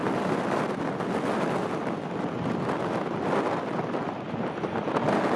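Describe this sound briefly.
Strong gusting wind buffeting the microphone.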